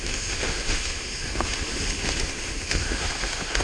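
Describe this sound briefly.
Giant Glory downhill mountain bike riding fast over dirt and rock: a steady rumble of knobby tyres under many sharp knocks and clatters as the bike hits rocks and bumps, with wind buffeting the microphone.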